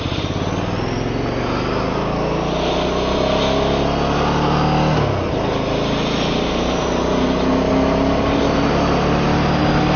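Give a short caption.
Ducati Scrambler Sixty2's 399 cc air-cooled L-twin accelerating from a standstill.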